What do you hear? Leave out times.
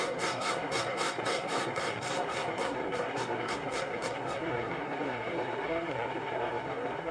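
Delta-Rockwell grinder's wheel running with a steady motor hum, and three stretches of rapid, rhythmic rasping as the wheel grinds a threading tool on each pass of the table.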